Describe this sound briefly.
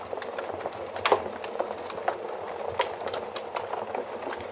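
Log fire crackling in a fireplace.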